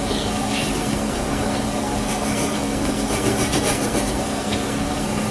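Pencil sketching on paper: faint short scratchy strokes as hair lines are drawn, over a steady low hum.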